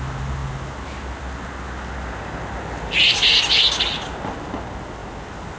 Recording of a bat screeching in a nearby tree late at night; faint cars can be heard in the distance.
Recorded using a BP4025 microphone and ZOOM F6 floating-point recorder.
Scream, Alien, Screech